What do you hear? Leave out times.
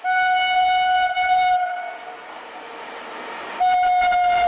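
Electric locomotive's horn sounding two long blasts as it approaches at speed.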